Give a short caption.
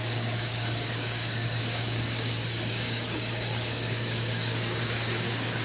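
Polypropylene melt-blown fabric line running: a steady machine hum with a high, thin whine, under a rushing hiss of hot air blowing fibres from the die onto the collector belt.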